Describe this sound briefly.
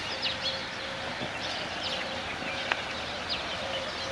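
Small birds chirping and twittering, with a short low note repeated over and over.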